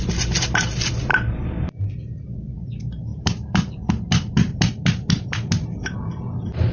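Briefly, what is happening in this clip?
Green chilies and spice paste pounded in a stone mortar with a stone pestle (cobek and ulekan): a run of knocks and grinds.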